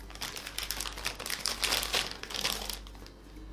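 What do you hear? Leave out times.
A short, strangled mock-choking noise from a boy.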